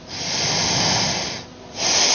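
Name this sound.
breathing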